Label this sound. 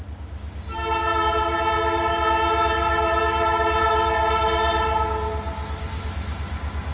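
freight train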